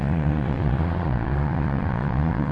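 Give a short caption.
A motor vehicle on the road running past.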